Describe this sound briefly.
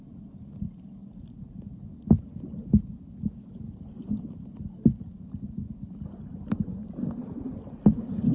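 Muffled underwater noise of a swimmer moving through the water.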